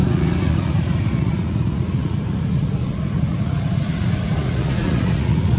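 Steady low rumble with an even hiss above it, unchanging throughout: outdoor background noise.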